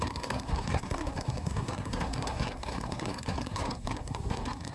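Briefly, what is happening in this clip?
Bicycle ridden over a rough gravel and dirt path: tyres rolling on the stones and the bike rattling and knocking over bumps, over a steady low wind rumble on the microphone.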